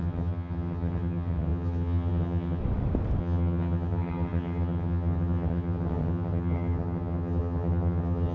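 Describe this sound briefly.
Steady low rumble of distant city traffic, with a few faint short high tones over it.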